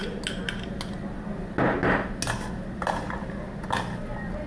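Metal spoon clinking and scraping against a stainless steel mixing bowl as a vegetable salad is tossed, with two loud clanks close together about two seconds in and lighter clinks around them.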